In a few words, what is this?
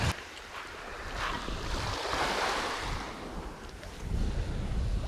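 wind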